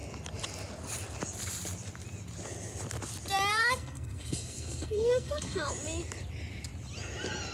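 Children's voices calling out across the street: a high yell that falls sharply in pitch about three and a half seconds in, then a few shorter calls.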